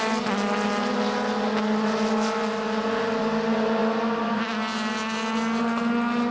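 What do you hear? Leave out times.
Several open-cockpit sports-prototype race cars running at racing speed, engines at high revs, their pitch climbing through the gears and stepping down at each upshift.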